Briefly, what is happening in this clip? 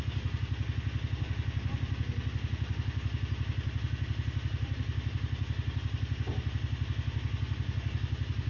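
A small engine running steadily at idle, with a fast, even low pulse.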